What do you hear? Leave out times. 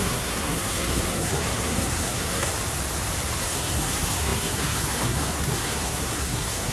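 Fountain jets spraying and splashing into their basin, a steady rushing noise.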